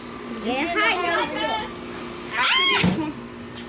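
Young children's high-pitched voices, calls and exclamations without clear words, one rising and falling squeal near the three-second mark, followed by a single sharp knock.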